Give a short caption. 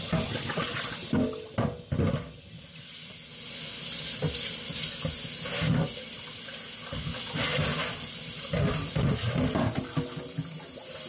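Kitchen tap running steadily into a sink, with scattered clunks and knocks of things being handled.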